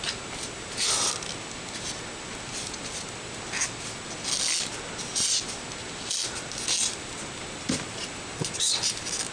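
Paper strips rustling and rubbing as they are handled and wrapped around a rolled-paper tube. The sound is a series of short, scratchy strokes at irregular intervals.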